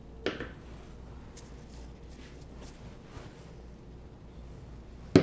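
A few light knocks of objects being handled and set down, the loudest a quick double knock near the end, with faint short rubbing or scraping sounds in between.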